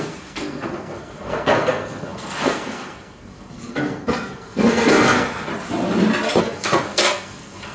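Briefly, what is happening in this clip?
Metal cooking pots clanking and knocking as they are handled and set down, with water running from a tap into a pot.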